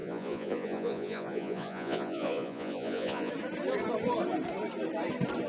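Indistinct chatter of several voices across an open pitch, with two sharp knocks about a second apart near the middle.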